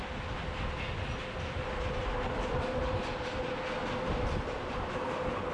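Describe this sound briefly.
Rushing water and rumble of a rider sliding down a water slide: a loud, steady rush with a constant hum.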